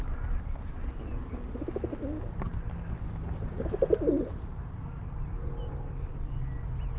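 Feral pigeons cooing twice, about two seconds in and again about four seconds in, over a low background rumble.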